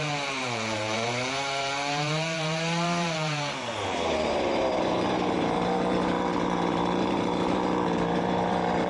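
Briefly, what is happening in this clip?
Small two-stroke chainsaw running at high revs while its chain cuts into a wooden block, the pitch wavering as the load changes.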